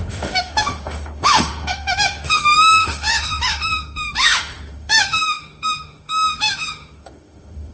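Plush banana squeaky toy squeaked over and over as a puppy chews it: a long run of short squeaks, some sliding up or down in pitch, that stop near the end.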